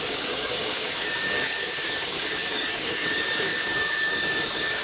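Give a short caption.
Cordless drill running at steady speed with a constant whine, spinning an old wooden toy wheel on a screw mandrel while an abrasive pad scrubs the wheel's worn surface.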